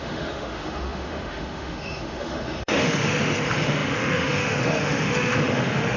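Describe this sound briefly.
Steady machine-shop background noise.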